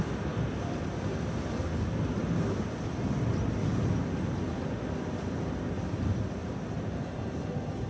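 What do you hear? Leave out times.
Steady road noise inside a moving car's cabin: tyres on a snowy highway with a low drone and strong wind rushing against the car.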